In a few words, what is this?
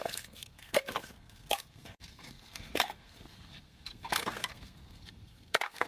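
firewood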